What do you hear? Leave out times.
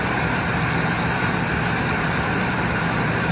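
Electric dog grooming clippers with a number 7 blade running steadily with a low hum while shaving a shih tzu's coat.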